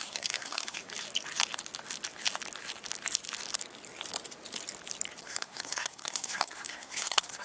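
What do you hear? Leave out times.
A black-and-white kitten chewing a small raw fish, heard close: an irregular, steady run of crunches and sharp clicks as it bites through flesh and bone.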